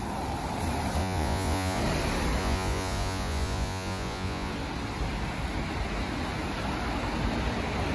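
Steady road traffic noise with a strong low rumble, growing a little louder about a second in.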